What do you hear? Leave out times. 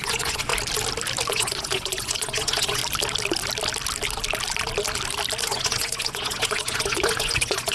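Water flowing and trickling steadily, with a wavering gurgle running underneath.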